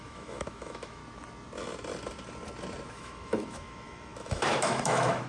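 Plastic clicks and clatter from an HP DesignJet T120 large-format printer being handled, with scattered clicks and a louder burst of clattering near the end. A faint steady tone runs underneath.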